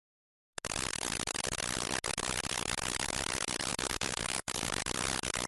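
A burst of loud, static-like hiss on a broken broadcast feed. It starts abruptly about a second in, drops out for an instant a few times and cuts off abruptly near the end.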